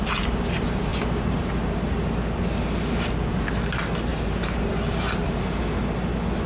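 Light scrapes and taps of a spoon spreading cream cheese filling onto puff pastry squares on a wooden cutting board, a few scattered small clicks over a steady low hum.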